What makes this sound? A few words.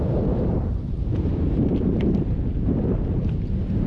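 wind noise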